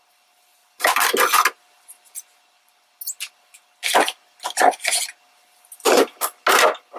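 Twine drawn out and cut with scissors: a short rustle about half a second in, then a string of brief snips and clicks of scissors and handling on the craft table.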